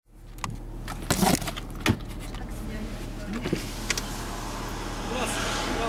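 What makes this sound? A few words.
car engine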